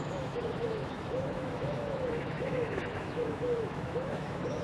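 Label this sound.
bird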